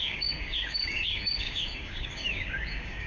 04:30 Brno, Lužánky
(remote microphone: AOM5024/ IQAudio/ RasPi2)